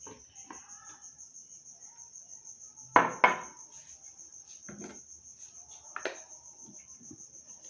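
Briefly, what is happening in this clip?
A cricket chirps in a steady high pulse throughout, under plastic knocks and clatter as a blender jar and lid are handled.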